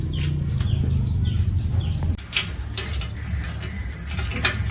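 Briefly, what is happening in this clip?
Metal clicks and clinks of bicycle parts being handled.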